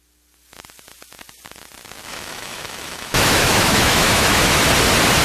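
Analog TV receiver losing its station's signal as the analog transmitter shuts down: a faint hum, then crackling static that builds for a couple of seconds, then a sudden jump about three seconds in to loud, steady hiss of an empty channel.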